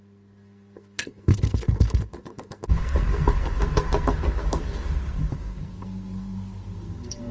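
Light clicks and taps of a watch case being handled in a Bergeon bench press, a quick cluster about one and a half to two and a half seconds in. Then a low steady hum with a few faint clicks.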